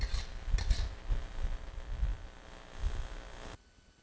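A utensil scraping briefly in a metal wok as stir-fried cabbage is lifted out onto a plate, over a low, steady rumble.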